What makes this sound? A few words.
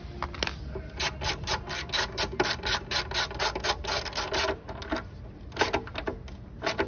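ratchet wrench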